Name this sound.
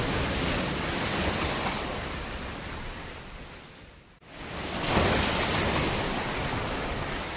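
sea waves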